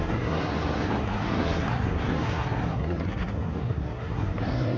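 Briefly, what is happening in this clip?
Single-cylinder 300 cc two-stroke dirt bike engine (TM 300 EN) under riding load, its pitch rising and falling with the throttle.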